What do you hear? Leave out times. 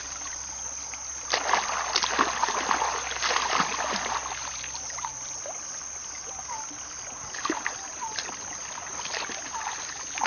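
Water splashing and sloshing in a shallow stream as frogs are rubbed and rinsed by hand in a wicker basket, over a light trickle of running water.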